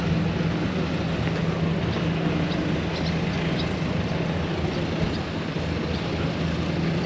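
A steady low engine hum at one unchanging pitch, with outdoor noise over it.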